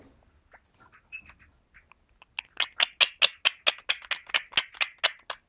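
Indian ringneck parakeet tapping its beak against a small compact mirror: a few scattered soft taps, then a fast run of sharp, loud clicks, about five a second, lasting about three seconds.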